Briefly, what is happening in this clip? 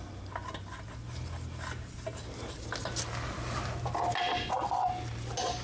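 Steel lug nuts clinking in a gloved hand and against the wheel as they are threaded by hand onto the studs of a Honda Accord's rear wheel. Scattered light metallic clicks.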